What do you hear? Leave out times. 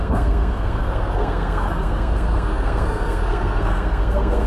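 Outdoor ambience.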